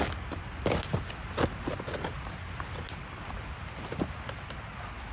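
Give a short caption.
Camp cookware and utensils being handled, giving scattered light knocks and clinks.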